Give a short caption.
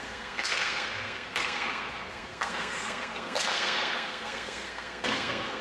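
Ice hockey play: about six sharp cracks of sticks, puck and boards, each trailing off in a hissing echo in the rink.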